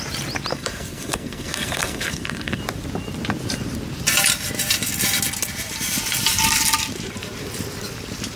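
Whole spices dropped into hot oil in an iron kadai sizzle for about two and a half seconds, starting about four and a half seconds in. Before that, a few sharp crackles as the oil heats.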